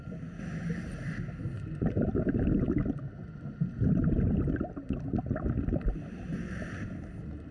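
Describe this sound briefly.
Scuba diver breathing through a regulator underwater.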